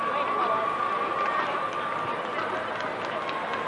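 Stadium ambience from the stands: crowd noise with an indistinct, echoing voice, likely the public-address announcer, and a thin steady high tone running underneath.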